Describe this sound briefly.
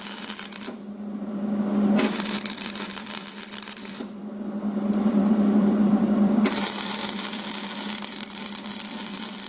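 Electric arc welding on steel square tubing.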